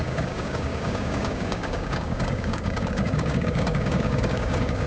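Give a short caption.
Motorboat engine running at a steady pitch under way, a constant drone over a low rumble.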